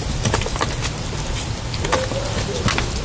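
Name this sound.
handling noise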